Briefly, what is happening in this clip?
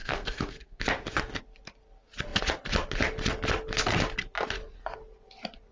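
Tarot deck being shuffled by hand: two bouts of quick, even card slaps with a short pause between them.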